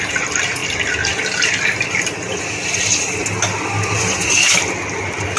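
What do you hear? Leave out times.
Soaked finger millet (nachani) and its soaking water poured from a glass bowl onto a cotton cloth in a strainer: faint wet trickling and dripping.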